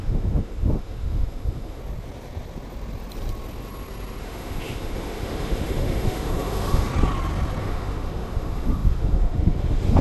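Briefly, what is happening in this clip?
Wind buffeting the microphone and tyre noise from an electric scooter riding downhill.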